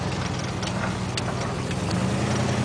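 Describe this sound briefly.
The 472 big-block V8 of a 1973 Cadillac Calais heard from inside the cabin while driving on a dirt road.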